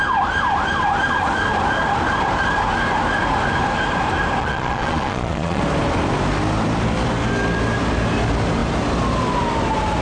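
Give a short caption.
Police car siren (RGS MCS-32 on a 2017 Peugeot 308 SW) changing through its tones.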